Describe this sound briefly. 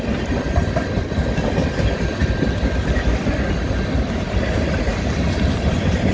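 A string of freight tank cars rolling past, steel wheels on the rails making a steady rumble.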